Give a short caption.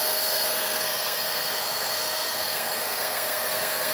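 Hoover WindTunnel V2 upright vacuum's motor running at full suction into a sealed airflow test box: steady rushing air with a constant high whine.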